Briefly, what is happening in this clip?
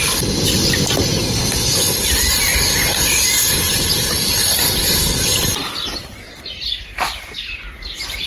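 Water poured from a large plastic bottle into a metal pot already holding water.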